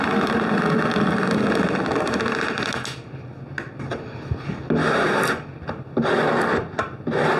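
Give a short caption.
A plastic Bondo scraper rubbing across textured paper wallpaper laid on adhesive, pressing it down and working out air bubbles. There is a long continuous stretch of scraping.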